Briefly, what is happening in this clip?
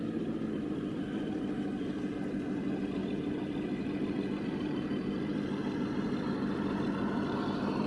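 Radio-controlled Traxxas TRX-4 and TRX-6 scale crawler trucks running slowly over rough dirt, their drivetrains giving a steady pitched running sound.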